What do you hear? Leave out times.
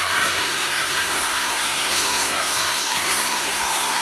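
Portable table saw running steadily and cutting through a white vinyl fence picket, the blade making an angled cut across the picket's bottom end.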